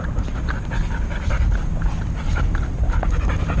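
A dog panting close by in quick, even breaths, about four a second, over a low rumble.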